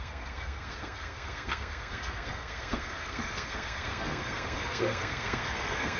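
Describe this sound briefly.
GWR Castle class steam locomotive 7029 Clun Castle and its coaches moving slowly while shunting into a siding. A steady low rumble grows louder as the train draws nearer, with a few sharp clicks from the wheels crossing rail joints.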